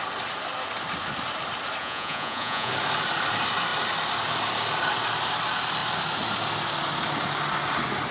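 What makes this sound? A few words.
tracked vehicle engine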